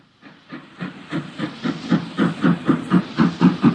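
Steam locomotive chuffing, fading in and growing louder, then keeping a steady beat of about four chuffs a second.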